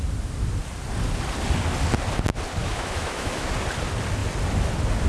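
Wind on the microphone over the rush of choppy sea water breaking along a sailboat's hull under sail.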